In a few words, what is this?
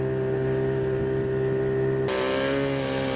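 outboard motor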